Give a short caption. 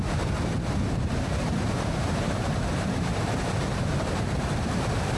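Steady wind and road noise of a car driving at speed, a low rumble with wind buffeting the microphone.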